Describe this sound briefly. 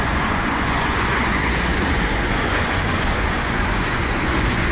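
Steady outdoor street noise: a low rumble of traffic with wind on the microphone.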